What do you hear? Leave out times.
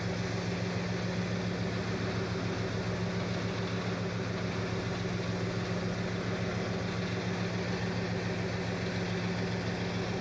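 Cross-river ferry boat's engine running steadily, heard from on board over the rush of water and wind as the boat crosses the river.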